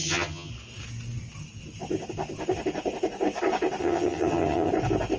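A pointed metal tool scratching into a layer of oil paint on thick paper: a quick run of short, even strokes starting about two seconds in. At the very start the paper rustles briefly as it is shifted on the table.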